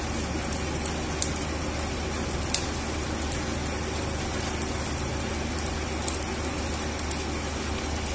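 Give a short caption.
Steady rain falling on wet concrete.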